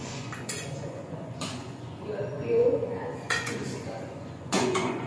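Steel ladle clinking against a steel wok and bowls as curry is served out: four sharp metal clinks spread over about four seconds.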